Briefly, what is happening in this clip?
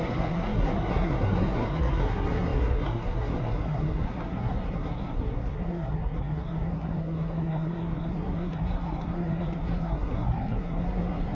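Car engine under hard acceleration, heard from inside the cabin over heavy road and wind noise.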